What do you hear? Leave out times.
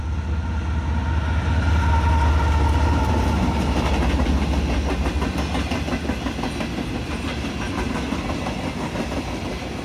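Diesel freight locomotive approaching and passing.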